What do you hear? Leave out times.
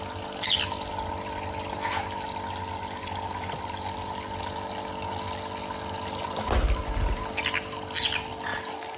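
Thin stream of water from a bird bath's small faucet trickling steadily into the plastic basin, over a steady hum.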